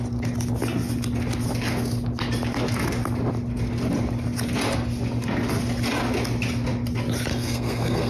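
Paper card and leaflet being handled, with scattered light crinkles and taps, over a steady low hum.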